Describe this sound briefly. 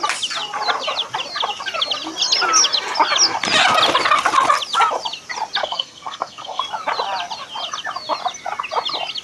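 A flock of native chickens, roosters and hens, clucking on and off while foraging. A few louder calls stand out.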